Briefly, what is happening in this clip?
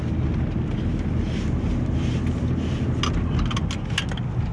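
Car engine and road noise heard from inside a moving car: a steady low rumble.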